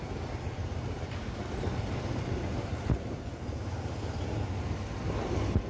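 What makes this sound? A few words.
motorcycle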